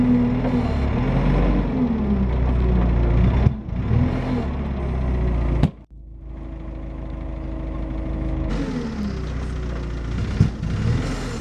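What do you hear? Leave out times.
Toyota forklift's LPG-fuelled engine running, its pitch rising and falling several times as it revs to lift the mast.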